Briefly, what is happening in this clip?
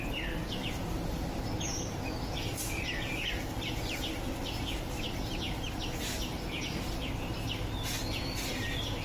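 Ducklings peeping: many short, high cheeps in quick runs throughout, over a steady faint outdoor background noise.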